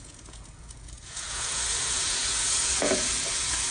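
Oat and banana pancake batter sizzling as it lands in hot melted butter in a small nonstick frying pan. The steady sizzle starts about a second in as the batter hits the fat.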